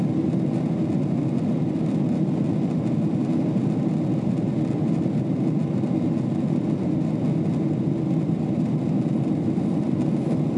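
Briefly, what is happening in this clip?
Steady cabin noise inside a Boeing 777-300ER in flight: the deep, even drone of its GE90-115B engines and airflow past the fuselage, heard from a window seat by the wing. It holds one level and pitch throughout.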